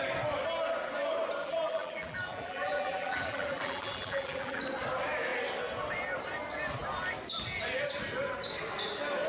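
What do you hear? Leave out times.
A basketball being dribbled on a hardwood gym floor amid indistinct voices of players and spectators, all echoing in a large hall.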